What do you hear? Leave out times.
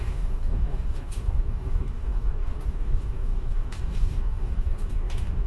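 Hands tearing and crumbling a cooked bajra (pearl millet) roti into small pieces, with a few short dry crackles, over a steady low rumble.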